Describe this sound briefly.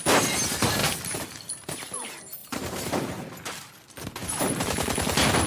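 Heavy gunfire.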